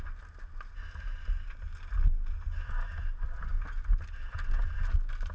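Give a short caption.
Fire hose nozzle spraying water onto a building fire, a steady rushing hiss, with knocks and rumbling handling noise close to the helmet camera.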